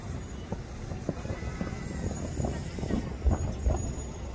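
Fireworks bursting: a run of sharp bangs and low booms, the loudest two about three and a half seconds in, over a steady rumble of street traffic.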